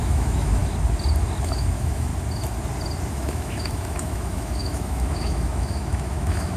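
An insect chirping in short high-pitched pulses, about two a second, over a steady low rumble.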